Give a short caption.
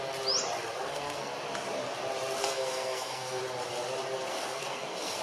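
Outdoor ambience: a steady low background hum.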